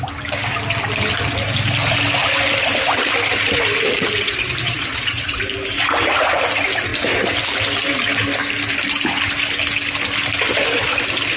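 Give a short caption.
A dense mass of magur (walking catfish) fingerlings thrashing at the water's surface in a hatchery tank at feeding time.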